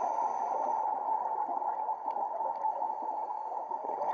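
Underwater ambience picked up by a scuba diver's camera: a steady rushing noise, with the diver's exhaled regulator bubbles gurgling near the start.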